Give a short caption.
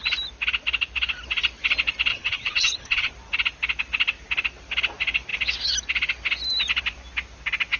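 Animal calls.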